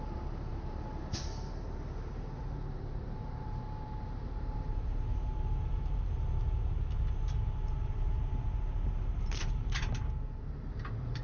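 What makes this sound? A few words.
tow truck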